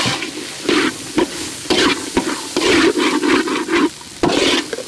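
Metal spatula scraping and turning diced sausage, corn and egg around a hot wok, with repeated scraping strokes about every half second over the sizzle of frying oil.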